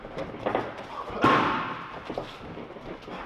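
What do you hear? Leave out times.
Boxing gloves slapping against focus mitts during pad work.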